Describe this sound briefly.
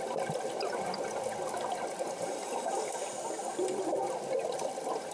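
Scuba diver breathing through a regulator, heard underwater.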